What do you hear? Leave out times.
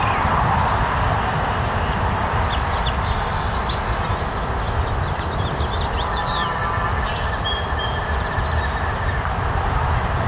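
Steady outdoor background noise with scattered short, high chirps and twitters from small birds, heard a few at a time.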